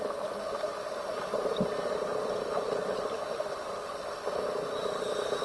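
Underwater sound of a scuba diver's breathing: a steady hiss through the regulator that swells about a second in and again near the end.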